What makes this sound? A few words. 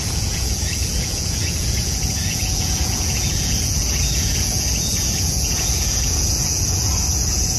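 insects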